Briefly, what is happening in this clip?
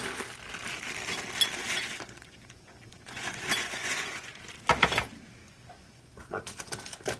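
Plastic zip-lock bag crinkling as it is handled, with light metallic clinks from the metal mounting brackets inside.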